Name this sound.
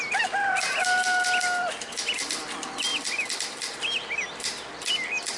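typewriter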